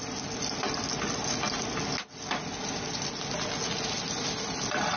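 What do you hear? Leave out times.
Wiener sausages sizzling in oil in a frying pan.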